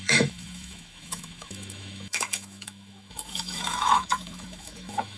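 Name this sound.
clicks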